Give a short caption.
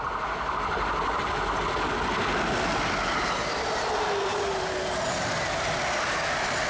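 A train approaching on the line.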